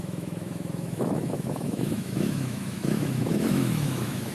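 Motorcycle engine running while riding, steady at first, then louder with its pitch rising and falling as the revs change from about a second in.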